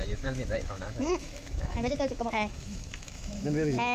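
Children's voices talking and calling in words too unclear to transcribe, over a faint sizzle of meat grilling over an open fire.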